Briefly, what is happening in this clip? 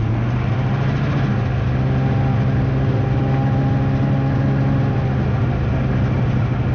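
Snowmobile engine running while being ridden.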